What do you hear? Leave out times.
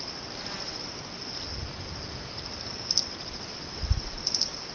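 Insects chirring in the bush: a steady high-pitched buzz that swells and fades in short pulses.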